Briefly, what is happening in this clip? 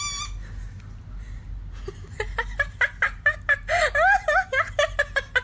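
Toy poodle puppy whining and yipping.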